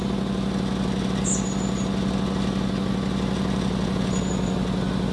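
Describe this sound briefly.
2004 Lexus SC 430's 4.3-litre V8 idling steadily at the exhaust.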